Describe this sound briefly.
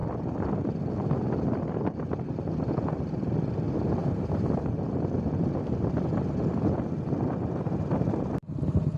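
Motorbike riding along a road: steady engine and wind rush on the microphone.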